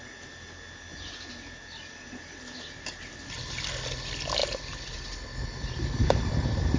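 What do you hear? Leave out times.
Metal ladle stirring a large pot of thick stew.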